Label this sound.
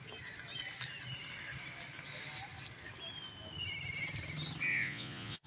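insect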